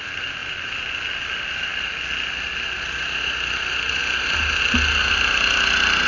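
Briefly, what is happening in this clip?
Homemade Craftsman 6x4 garden tractor running under load while pushing snow with a front blade, a steady engine and drivetrain whine.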